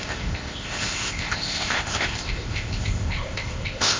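A cat and a dog scuffling on a plastic sack and cardboard: scattered scrapes and rustles, a sharp tick about two seconds in, and a louder rustle of the sack about four seconds in as the cat springs away.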